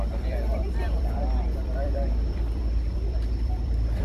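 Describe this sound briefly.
Background chatter of a group of people talking among themselves, no single voice clear.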